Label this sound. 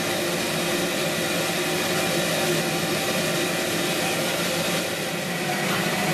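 anvil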